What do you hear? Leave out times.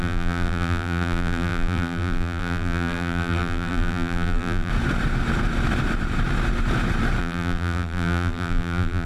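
Motorcycle engine running at road speed, heard from a camera mounted on the moving bike, with heavy wind rumble on the microphone.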